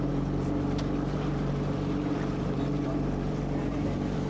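Motorboat engine running steadily: an even, unchanging low drone.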